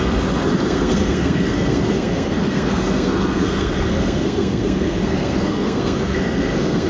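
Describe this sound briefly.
Freight train cars (tank cars and covered hoppers) rolling past close by.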